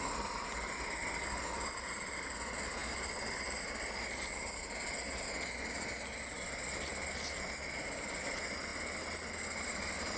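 16mm-scale live-steam model locomotive running slowly with a train of hopper wagons, giving a steady hiss of steam, with a few faint ticks.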